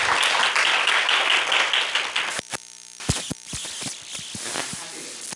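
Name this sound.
applause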